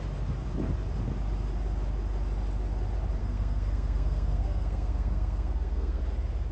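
A boat engine running steadily, a low drone with a constant rush of noise over it.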